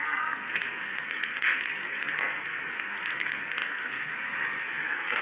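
Gloved fingers crumbling and crushing dry clay lumps on paper: a steady gritty crackle with scattered sharper cracks, and a louder flurry of crunching near the end.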